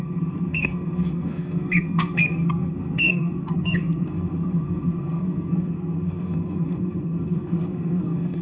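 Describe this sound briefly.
Squeaky plush dog toy squeaking as a dog chews it.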